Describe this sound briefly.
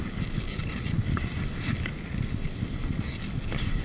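Skis sliding and scraping over snow, an irregular swishing with small knocks, with wind rushing on the microphone.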